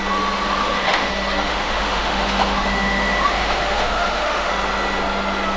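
Lefant F1 robot vacuum cleaner running on carpet: a steady motor hum with a thin, constant high tone.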